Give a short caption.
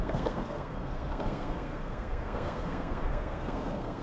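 Longboard wheels rolling on asphalt: a steady rumble with a few sharp clicks as the wheels run over cracks and joints in the road.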